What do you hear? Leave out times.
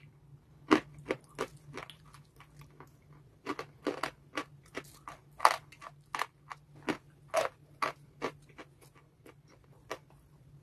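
Chalk being bitten and chewed close to the microphone.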